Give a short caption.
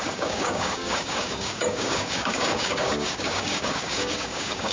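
A caster's threaded stem being screwed by hand into the foot of an industrial sewing machine table's leg: an uneven rubbing, scraping sound as it is turned.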